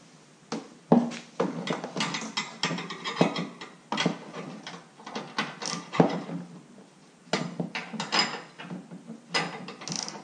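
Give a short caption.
Socket ratchet clicking in quick runs as the light bar's mounting bolts are turned, with short pauses between runs.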